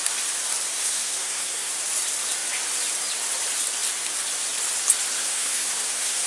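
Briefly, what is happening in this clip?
A steady, even hiss with a faint crackle and a couple of soft clicks.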